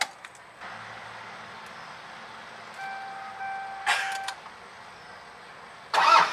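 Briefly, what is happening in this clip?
A car engine is started with the key.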